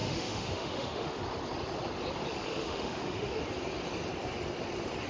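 Steady din of road traffic circling the Arc de Triomphe, with faint voices from a crowd of tourists mixed in.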